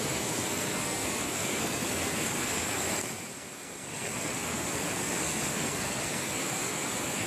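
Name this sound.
river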